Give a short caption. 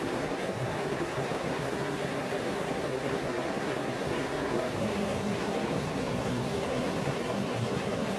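Forest stream rushing steadily and loudly over rocks.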